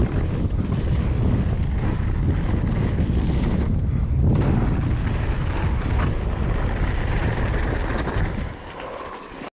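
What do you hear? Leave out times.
Wind rushing over the microphone and the rumble of a Nukeproof Mega mountain bike's tyres on a dirt trail as it is ridden fast down the run-in to a jump.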